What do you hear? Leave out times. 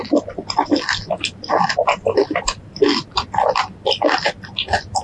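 Close-miked mouth sounds of eating fresh fruit.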